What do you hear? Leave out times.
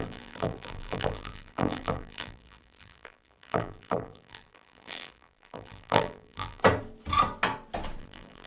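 Door of a rusty steel wood stove being worked back and forth and pulled off its hinges.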